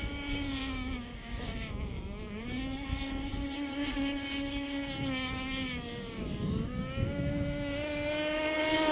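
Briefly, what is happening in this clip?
Radio-controlled catamaran race boat running at speed, its motor a steady high note with many overtones.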